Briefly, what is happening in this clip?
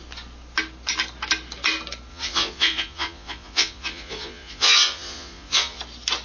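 Irregular metallic clicks, taps and clatters of a small sheet-metal rotisserie motor housing being handled and its cover worked off, with several louder knocks scattered through.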